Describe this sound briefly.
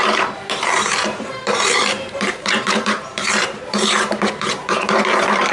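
Metal table knife stirring and scraping a thick mayonnaise-and-mustard sauce around a paper bowl, in runs of quick strokes broken by short pauses.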